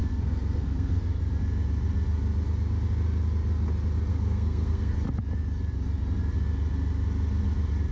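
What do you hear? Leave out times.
Can-Am Outlander 570 ATV's V-twin engine running as the quad rides along a forest trail, a steady low rumble with a thin whine that rises and falls in pitch as the speed changes.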